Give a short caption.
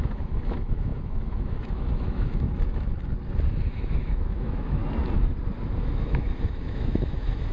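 Wind buffeting the microphone of a bicycle-mounted camera moving at about 15 mph: a steady low rumble.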